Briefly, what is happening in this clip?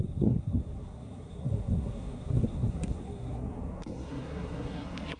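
Wind buffeting a handheld camera's microphone outdoors: an uneven low rumble that swells and drops throughout.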